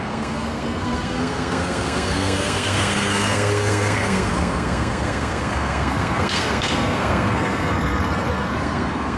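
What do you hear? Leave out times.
Street traffic: cars, buses and motorbikes passing on a busy city road.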